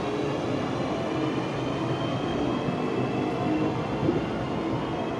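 Class 323 electric multiple unit pulling away and receding along the track, wheels rumbling on the rails with a steady high whine from its electric traction equipment.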